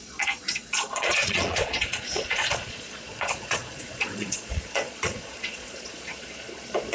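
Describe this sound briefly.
Fries frying in hot oil in a small electric deep fryer.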